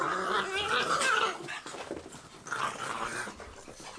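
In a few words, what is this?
dog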